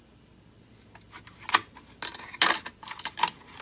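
Handling noise from a plastic toy lightsaber hilt and its battery pack: after about a second of quiet, a run of sharp plastic clicks and knocks as the parts are picked up and fitted.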